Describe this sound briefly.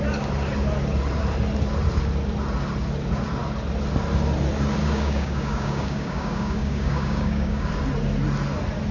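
A motor vehicle engine idling close by, a steady low hum.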